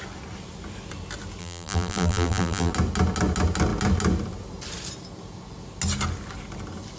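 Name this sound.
skimmer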